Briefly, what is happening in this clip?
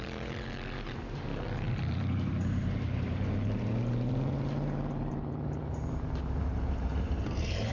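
Several V8 performance cars and sport pickups accelerate hard away one after another. Each engine revs up through the gears, the pitch climbing and falling back at each shift.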